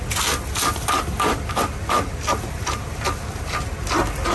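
A palm smearing a ball of soft regag dough across a round griddle in quick sweeping strokes, about three a second, each a short rasping rub. The strokes are loudest in the first two seconds and grow fainter after that.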